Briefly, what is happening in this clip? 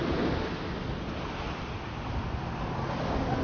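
Black Sea surf breaking and washing up a pebble beach, swelling and easing with each wave, with wind buffeting the microphone.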